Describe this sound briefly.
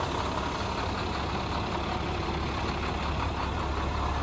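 The MaxForce DT inline-six diesel of a 2013 International 4300 dump truck idling steadily.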